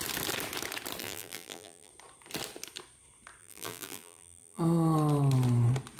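Clear plastic bags around model-kit runners crinkling as they are handled, in patches with a quieter gap in the middle. About four and a half seconds in, a man makes a drawn-out wordless sound that falls in pitch.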